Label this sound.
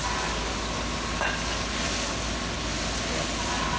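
truck engine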